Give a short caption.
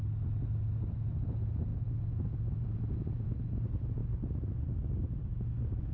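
Steady low engine drone with road and wind noise from a vehicle driving along at an even speed.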